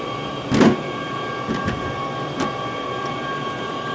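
Sheet-metal cover panel of a Dell PowerEdge tower server being set onto the chassis and slid home: one loud clunk less than a second in, then a few lighter knocks. Under it runs the steady hum of rack servers' cooling fans.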